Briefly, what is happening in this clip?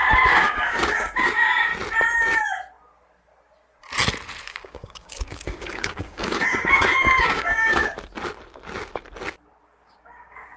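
A rooster crowing.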